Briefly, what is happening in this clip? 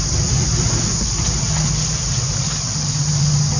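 Steady high-pitched drone of an insect chorus.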